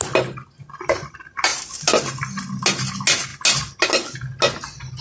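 A wooden spoon scrapes and knocks against a metal pot, about a dozen irregular knocks, as sautéed tomato dressing is scraped into a pot of boiling lentils. The boil bubbles over a low steady hum underneath.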